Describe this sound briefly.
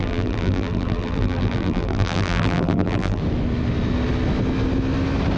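Motorcycle engine running at road speed under heavy wind noise on the microphone.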